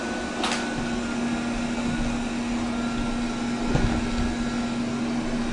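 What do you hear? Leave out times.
Honiture Q5 robot vacuum cleaner running on its vacuum cycle: a steady motor hum with a constant low tone, broken by a few short clicks.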